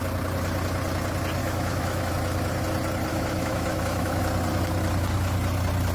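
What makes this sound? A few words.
truck engine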